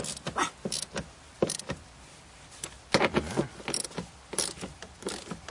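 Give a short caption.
Irregular small metal clicks and knocks as the bolts holding a Mazda Miata's shift-lever dust boot are tightened by hand.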